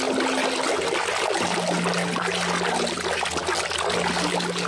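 Water splashing and sloshing as a hand churns and scrubs a toy in a tub of foamy water. The splashing is continuous and busy, with many small splats.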